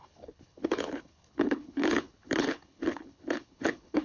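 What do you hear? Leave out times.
Dry block chalk being chewed close to the microphone.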